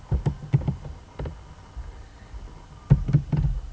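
Typing on a computer keyboard: a few separate keystrokes in the first second and a half, then a quick run of several keystrokes a little after three seconds in.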